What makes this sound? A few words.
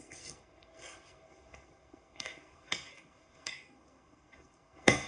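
spoon and bowl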